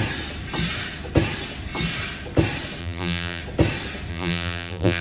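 Slow-running stationary steam mill engine: a sharp knock about every second and a quarter, a softer beat halfway between, each followed by a surge of hiss.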